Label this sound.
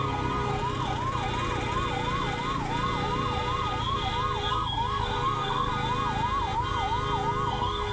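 ambulance siren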